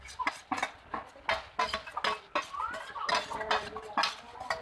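A flat steel spatula scraping and clinking against a metal pan as a thick onion-tomato masala is stirred over a wood fire, in an uneven run of strokes about two a second.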